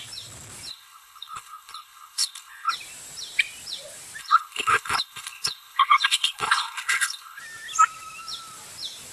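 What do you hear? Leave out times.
Helmeted guineafowl giving several short, sharp calls.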